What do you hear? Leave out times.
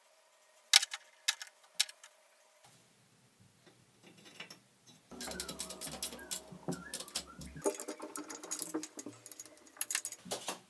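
Light clicks and clinks of steel parts being handled.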